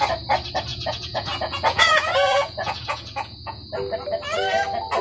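A backyard flock of Brahma chickens clucking and calling, with many overlapping calls and a loud drawn-out call a little over one and a half seconds in.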